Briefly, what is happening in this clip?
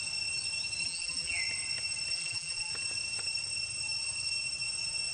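A steady high-pitched insect drone rings without a break.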